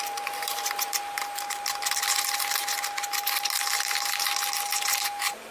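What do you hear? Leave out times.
A small plastic spoon stirring and scraping icing mix in a thin plastic tray compartment.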